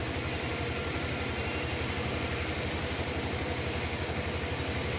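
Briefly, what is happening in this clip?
Large band sawmill running.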